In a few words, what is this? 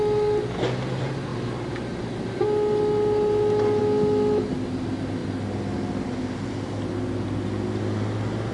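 ship whistle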